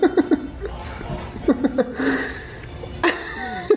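Laughter in short, rhythmic 'ha-ha' bursts, once at the start and again about two seconds in, with a brief louder vocal outburst a little past three seconds.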